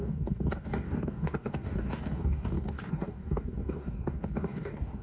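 Natural gas pipeline fire burning after an explosion: a loud low rumbling roar with many sharp cracks and pops running through it.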